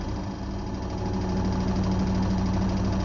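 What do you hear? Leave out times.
Washing machine humming.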